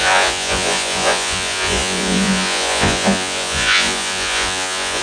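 Spices frying in oil in a skillet, a quiet steady sizzle, with a few short scrapes and taps from stirring with a wooden spatula. The spices are being softened over the heat without letting them burn.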